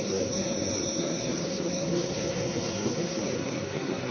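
Portable gas camping stove burning steadily under a pot of simmering noodles: an even hiss with a steady hum through it.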